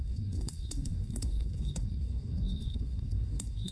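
Night-time ambience of crickets chirping in short, high calls, over a steady low rumble with scattered sharp clicks.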